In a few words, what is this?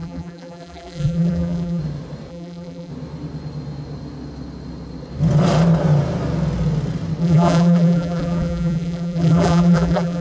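car exhaust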